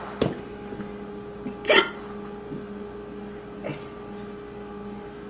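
Kitchen handling sounds: a sharp knock about half a second in and a louder short sound about two seconds in, with a faint one later, over a steady low hum.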